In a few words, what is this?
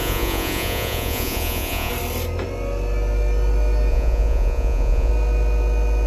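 burnishing machine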